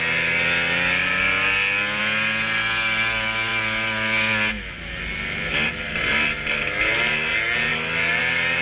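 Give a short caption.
Racing snowmobile engine at full throttle.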